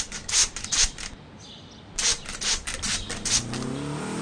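Hand trigger spray bottle spritzing water, a rapid run of short hissing squirts about three or four a second with a brief pause in the middle. Near the end an engine comes in, rising in pitch as it revs up.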